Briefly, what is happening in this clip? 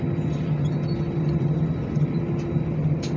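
Steady jet-engine and cabin drone heard from inside an Airbus A319 cabin beside the wing, with a pulsing note over the low hum.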